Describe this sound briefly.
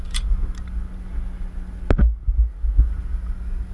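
Climbing gear clicking and clinking, a quickdraw's carabiner being handled and clipped.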